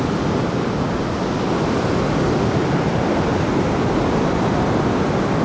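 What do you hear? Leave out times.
Ocean surf washing onto the beach, a steady rush of noise, with wind buffeting the microphone.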